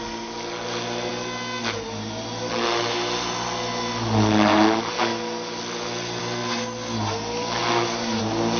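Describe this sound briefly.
Electric RC helicopter (Align T-Rex 450 SE with a Scorpion motor and Edge rotor blades) in flight: the rotor whir and a high motor whine rise and fall in pitch again and again as it is flown through manoeuvres.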